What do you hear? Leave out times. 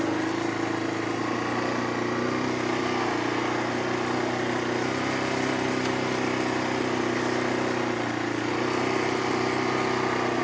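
A small vehicle's engine ticks over at a low speed.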